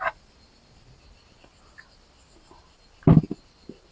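Mostly quiet, with a faint steady high hiss and one brief, short sound about three seconds in.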